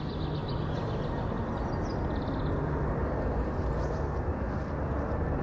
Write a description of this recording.
spielplatz zwischen wohnhauskästen, morgens - das überfliegen des stetem flugverkehrs, project: :resonanzen - neanderland soundmap nrw: social ambiences/ listen to the people - in & outdoor nearfield recordings